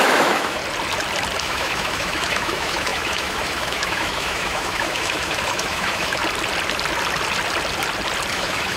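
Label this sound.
creek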